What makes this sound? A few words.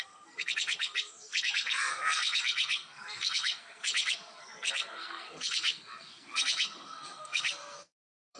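myna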